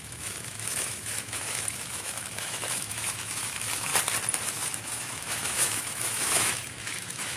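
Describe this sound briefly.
Clear plastic poly bag crinkling as a packaged garment is handled, opened and pulled out. The crackles come irregularly.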